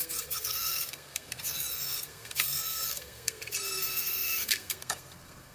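A screwdriver undoing the mounting screws of a CPU cooler block, in four short whirring bursts with a steady whine, over a low steady hum.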